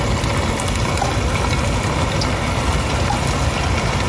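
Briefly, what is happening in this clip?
Raw chicken koftas (meatballs) being laid one by one into shallow oil in a frying pan, the oil sizzling softly as they start to brown. The sizzle slowly grows louder.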